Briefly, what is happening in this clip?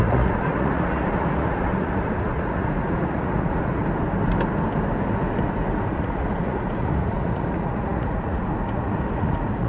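Steady engine and tyre noise inside a moving car's cabin.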